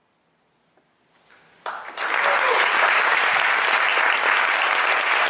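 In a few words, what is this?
audience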